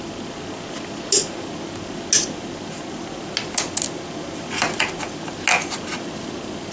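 Miniature cooking utensils, a thin wooden stirring stick and a tiny plastic measuring spoon, clicking and tapping against a small plastic mixing bowl. There are about eight sharp, irregular taps.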